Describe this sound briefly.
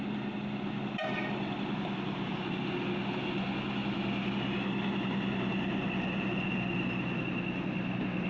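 Heavily loaded dump trucks driving past on a gravel road.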